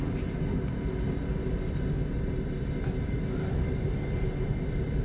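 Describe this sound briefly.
Moving train heard from inside a carriage: a steady rumble of wheels on rails.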